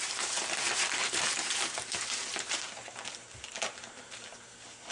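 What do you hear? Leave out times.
Gift wrapping paper crinkling and rustling in irregular bursts as a cat paws, bites and rolls on a wrapped present.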